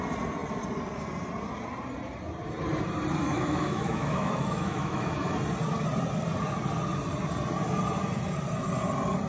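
A hose-fed propane torch wand burning steadily as it lights charcoal in a barrel grill. It starts suddenly and grows louder about three seconds in.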